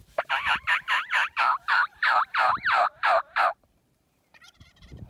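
Loud turkey calling: a run of about thirteen notes, about four a second, each dropping in pitch. The run grows louder and stops short a little under three and a half seconds in.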